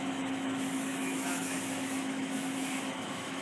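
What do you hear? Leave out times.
Makino A77 CNC horizontal machining center running: a steady hum under a whooshing haze.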